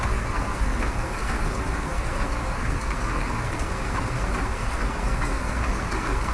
rain in house
愛知 豊田 rain